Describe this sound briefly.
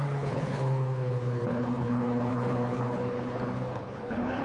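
Ferrari sports cars, among them a Ferrari 360 Spider, driving past one after another, engines revving up and easing off again and again.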